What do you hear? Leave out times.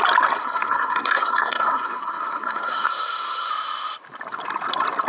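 Scuba diver breathing through a regulator underwater.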